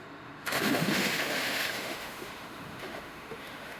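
A child diving into a swimming pool: a sudden splash under a second in, followed by fading sloshing and splashing of the water as he swims breaststroke.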